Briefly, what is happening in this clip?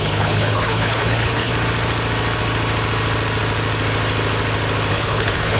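Kohler Magnum 20 small engine running fast with a freshly rebuilt carburetor, its speed dipping and recovering several times as the mixture screw is turned. It runs unevenly, which is put down not to the carburetor but probably to low compression from valves that need a valve job.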